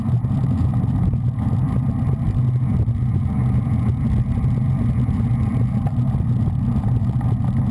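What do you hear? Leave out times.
Steady, heavy wind rumble on a GoPro's microphone as it rides with a road bicycle at racing speed in a bunch.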